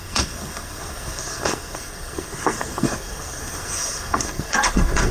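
Wooden shed door being swung shut and its latch worked by hand. There is a sharp knock about half a second in, then a few scattered knocks, and a quick run of clicks and knocks near the end.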